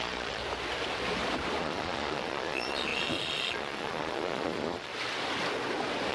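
Whitewater rapid rushing steadily: the churning water of big standing waves, heard from a boat running through them.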